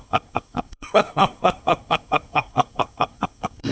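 A person laughing in a steady rhythm of short 'ha's, about four a second. The laugh breaks off about a second in, starts again and stops just before the end.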